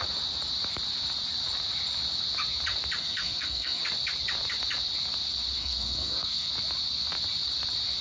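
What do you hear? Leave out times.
Evening insect chorus: a steady high-pitched drone.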